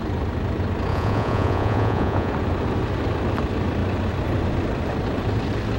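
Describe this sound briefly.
Utility truck's engine idling with a steady low rumble.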